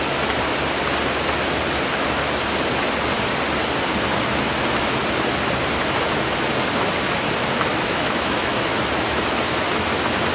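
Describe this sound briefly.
Steady rain falling outdoors, an even, unbroken hiss that does not change in level.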